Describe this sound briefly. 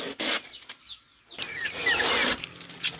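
Chickens clucking while a knife slices into a banana stem with a scraping rush.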